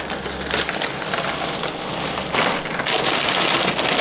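Plastic cereal-bag liner crinkling as it is handled and pulled open, faint at first and much louder and denser for the last second.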